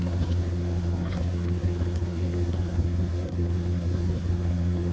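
Steady low machine hum with a constant pitch, like a room air conditioner or fan running, with a few faint soft taps over it.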